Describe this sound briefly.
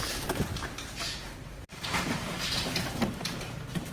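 Caged songbirds hopping and fluttering in their cages: scattered soft rustles, wing flaps and taps on perches and bars, with faint bird calls in the background.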